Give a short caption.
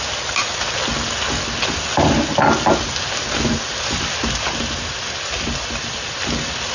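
Chicken stir-fry with bell peppers and onion sizzling steadily in a pan while it is stirred.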